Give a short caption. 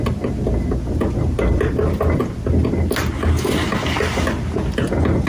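Feral rock pigeons pecking seed from a small bowl, a quiet, rapid patter of beak taps heard through window glass.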